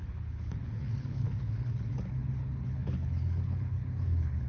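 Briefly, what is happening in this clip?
Car engine and tyre rumble heard from inside the cabin as the car drives slowly. It is a low, steady drone that grows a little louder as it goes.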